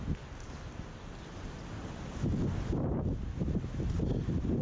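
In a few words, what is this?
wind noise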